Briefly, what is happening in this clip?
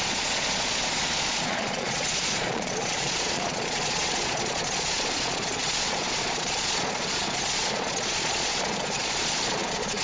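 Multi-engine modified pulling tractor running flat out with a steady, high engine note.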